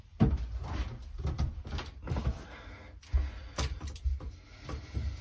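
Irregular knocks, clicks and rustling of hands working up under a kitchen sink among the drain and supply pipes, handling the new faucet's supply hose connections.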